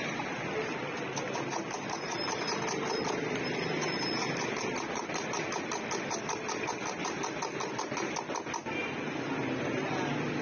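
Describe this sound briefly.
Wire whisk beating eggs in a steel bowl.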